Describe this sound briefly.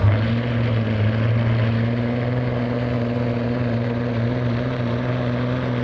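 Diesel semi truck engine under full load, pulling a weight-transfer sled. The engine note holds steady.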